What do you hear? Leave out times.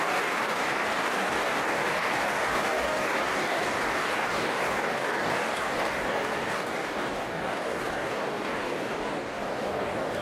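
Large stadium crowd applauding steadily, a dense wash of clapping that slowly gets quieter.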